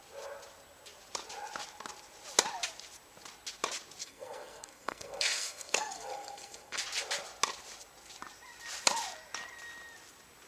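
Tennis match play: irregular sharp knocks of a tennis ball being struck and bouncing, the loudest about two and a half seconds in and again near the end, with short squeaks from shoes on the court between them.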